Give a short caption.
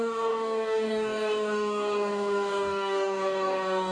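American Signal T-128 rotating tornado siren sounding a steady wail during a test.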